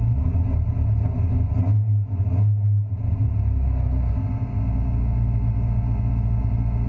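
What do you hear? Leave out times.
Race truck engine heard from inside the caged cab, running hard under load at a steady pitch.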